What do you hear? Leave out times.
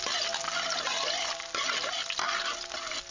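Minced garlic sizzling in hot oil in a steel wok, the sizzle starting suddenly as the garlic hits the oil. A spatula scrapes and stirs against the wok throughout.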